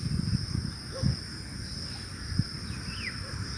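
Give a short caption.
Rural ambience of insects droning steadily in two high tones.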